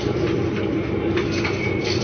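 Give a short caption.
Scattered light clicks and clinks over a steady low hum.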